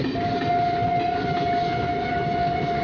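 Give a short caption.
Passenger train of ICF coaches running past, wheels on the track making a steady rumble that fades as the last coach moves away.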